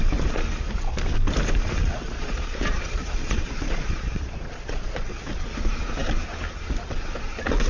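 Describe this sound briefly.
Commencal Meta TR full-suspension mountain bike descending a rocky dirt trail: wind buffeting the microphone over tyres rolling on dirt and stones, with scattered clacks and rattles as the bike hits rocks.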